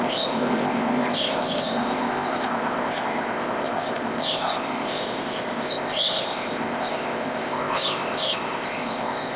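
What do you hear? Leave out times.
Small birds chirping, many short high calls coming irregularly, over a steady low background hum.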